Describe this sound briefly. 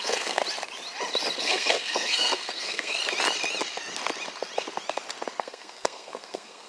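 Arrma Voltage RC dune buggy's 3900 KV brushless electric motor whining, rising and falling in pitch as it speeds up and slows down through powdery snow, with scattered crunching clicks.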